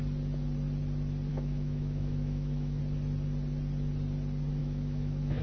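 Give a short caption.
Steady low electrical mains hum, a few unchanging low tones with a faint buzz.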